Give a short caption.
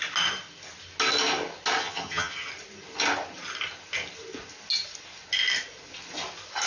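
Steel kitchenware clinking and knocking.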